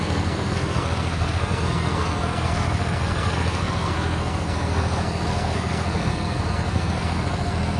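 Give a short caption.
John Deere 5050D tractor's three-cylinder turbo diesel engine running at a steady, unchanging pitch while pulling a 7-foot rotavator through the soil. Its speed holds with no drop under the load.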